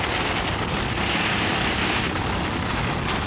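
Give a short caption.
Racing kart engine running at speed, its note rising and falling as the revs change.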